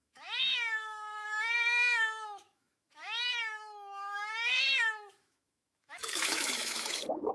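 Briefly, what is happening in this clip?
A cat meowing over and over: about a dozen long, wavering meows in runs of two or three with short pauses between.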